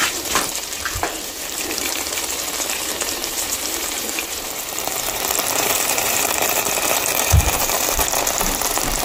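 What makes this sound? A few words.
frying pan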